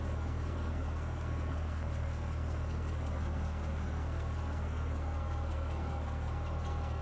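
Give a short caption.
Tractor engine running steadily under load, driving the fan of an air-blast orchard sprayer, with the sprayer's rushing air and mist over the engine hum.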